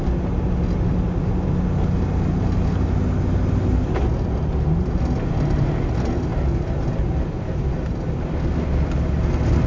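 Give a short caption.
Land Rover 90's Rover V8 engine running under way, heard from inside the cab with road noise.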